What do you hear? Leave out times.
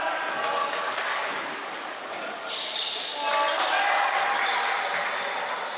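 Live basketball game sound in an indoor gym: a basketball bouncing on the court floor, with players' voices calling out throughout.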